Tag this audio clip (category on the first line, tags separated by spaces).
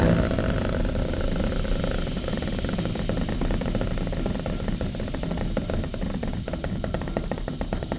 Sound effects > Other mechanisms, engines, machines
steam boiler engine field-recording furnace machine mechanical